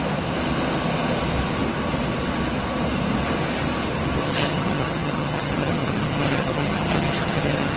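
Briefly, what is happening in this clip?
Electric commuter train running through a tunnel, heard from inside the carriage.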